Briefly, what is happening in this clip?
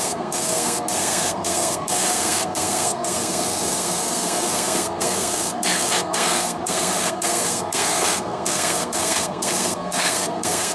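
Airbrush spraying paint onto small model parts.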